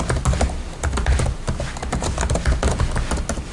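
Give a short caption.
Typing on a computer keyboard: an irregular run of keystroke clicks.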